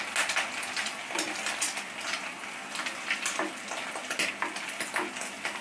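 Egg-coated potato chops shallow-frying in oil, sizzling steadily with irregular sharp pops and crackles, as a wooden spatula turns them in the pan.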